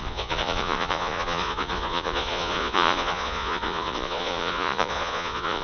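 Rear fat tyre of a Himiway Cruiser e-bike spinning and scrubbing on wet asphalt in a burnout: a loud gritty hiss with scattered crackles, starting abruptly and easing off near the end.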